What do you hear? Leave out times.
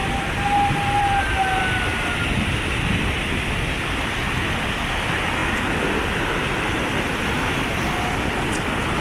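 Steady rushing wash of beach surf.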